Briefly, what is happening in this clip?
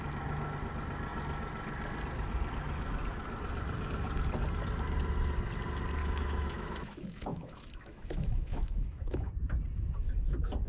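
Boat motor running steadily.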